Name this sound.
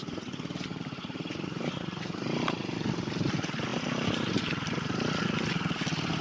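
motorcycle engine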